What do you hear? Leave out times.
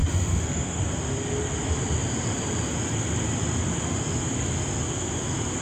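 Steady rain with wind in the trees: a continuous rushing noise with a low rumble underneath.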